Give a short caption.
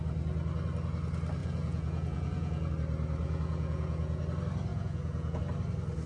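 Truck engine running steadily, as when pulling logs.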